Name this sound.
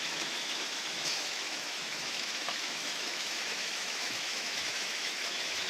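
ambience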